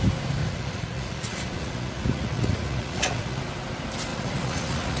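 Steady low background rumble, with a few faint clicks and soft mouth sounds as boiled breadnut (kamansi) seeds are chewed and peeled by hand; the sharpest click comes about three seconds in.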